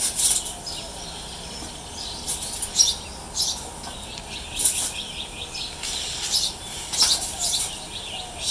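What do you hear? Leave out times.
Small birds chirping in short, scattered calls, with light clicks and clinks of metal tongs setting charcoal briquettes onto a cast-iron Dutch oven lid, over a faint low hum.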